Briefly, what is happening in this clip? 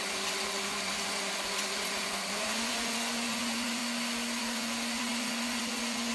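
Morphy Richards food processor with its blender jug fitted, switched on and running steadily as it blends milk, ice cream and ice cubes into a chocolate milkshake.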